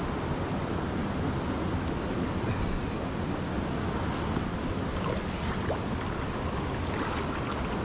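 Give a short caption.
Steady rush of a rocky river's water flowing around and over boulders, heard from just above the water's surface.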